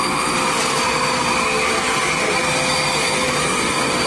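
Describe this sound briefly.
Bagless upright vacuum cleaner running steadily as it is pushed back and forth over carpet: an even rushing hum with a constant whine.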